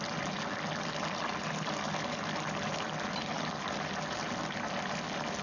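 Thick mutton curry bubbling and spitting in a pot as it cooks, a steady wet crackle of many small pops, while a wooden spatula stirs through it.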